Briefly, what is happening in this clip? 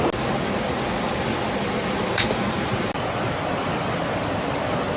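Split bamboo slats clicking and knocking against a woven bamboo cage as a lattice lid is fitted on: a handful of sharp knocks.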